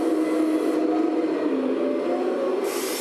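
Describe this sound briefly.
Electric hydraulic pump whine from RC scale construction models, a steady whine that drifts in pitch as the Volvo excavator lifts its loaded bucket.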